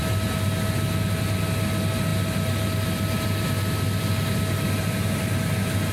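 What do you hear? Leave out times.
Tour helicopter in steady cruise, heard from inside the cabin: a loud, even drone of rotor and engine with a strong low hum and a thin steady whine above it.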